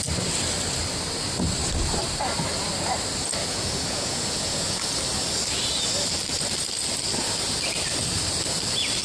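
Steady high-pitched insect trilling, with a few sharp clicks and light knocks of handling close by, the first and loudest about half a second in.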